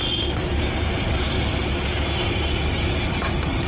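Steady street ambience dominated by a low traffic rumble, with a brief high-pitched tone near the start and a couple of faint clicks near the end.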